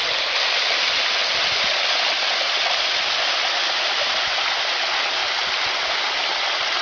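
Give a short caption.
Small waterfall: a steady, even rush of falling water.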